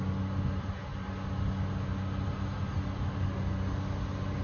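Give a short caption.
Heavy diesel engine of a pontoon-mounted dredging excavator running steadily with a low drone while it dredges.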